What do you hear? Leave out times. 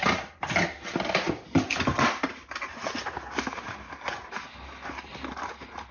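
Cardboard packaging and a plastic toy phone being handled: an irregular run of clicks, knocks and rustling.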